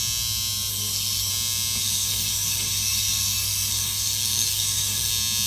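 Tattoo machine buzzing steadily at an even pitch as the needle works into the skin.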